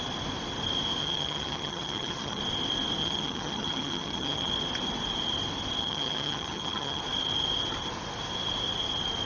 Soundscapes > Urban
July 27 2025 morning sounds of my garden recorded by Olympus WS852 stereo dictaphone.